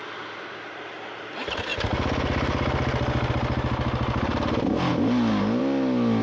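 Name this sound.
motorcycle engine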